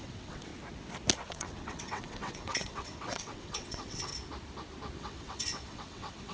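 Dogo Argentino panting quickly and rhythmically with its tongue out, a few breaths a second. A single sharp click sounds about a second in.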